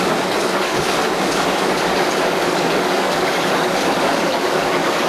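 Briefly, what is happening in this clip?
Steady running noise heard on the footplate of a Tr5 steam locomotive under way: a continuous rush of wheels on rail, running gear and steam.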